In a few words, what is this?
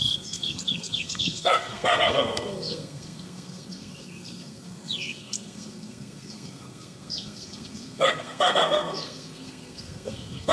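dog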